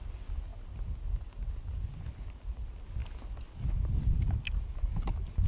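Low rumble on the microphone, swelling for a couple of seconds near the end, with a few faint scattered clicks.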